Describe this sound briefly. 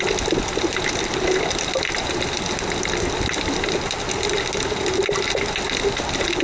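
Underwater ambience over a coral reef, recorded with the microphone submerged: a muffled, steady watery hum with many scattered, irregular sharp clicks and crackles.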